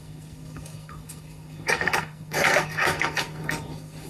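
Nearly quiet for the first half, then a quick run of small clicks and rustles lasting about two seconds: fishing tackle being handled on a tabletop.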